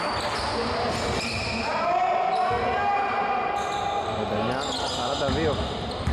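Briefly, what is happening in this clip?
Basketball bouncing on a hardwood gym court during a game, sharp thuds scattered throughout, with players' voices calling out, echoing in a large sports hall.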